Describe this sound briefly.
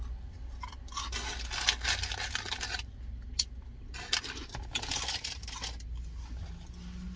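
Fast food and its paper packaging being handled close to the microphone: about six bursts of crinkling and crunching, with small clicks, over a steady low hum.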